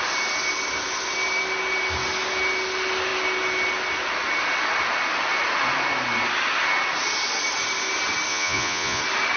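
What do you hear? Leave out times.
Pressure washer running steadily, its water jet hissing on tile, with a constant high whine from the machine.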